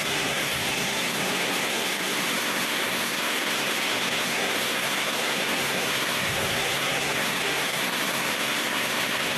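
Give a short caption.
Mountain waterfall: a steady, loud rush of falling water.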